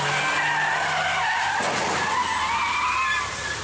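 Car tyres squealing as a car skids on a wet race track, a wavering high screech over the engine's running note, for about three and a half seconds before easing off.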